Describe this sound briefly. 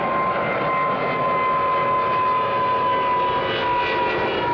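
Boeing 777-200ER's twin turbofan engines at climb-out thrust as the airliner passes overhead. A loud, steady jet sound builds up.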